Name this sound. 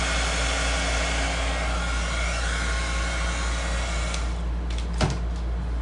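hot-air blower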